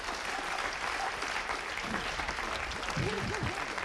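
Studio audience and contestants applauding, steady clapping throughout, with a short voice rising over it about three seconds in.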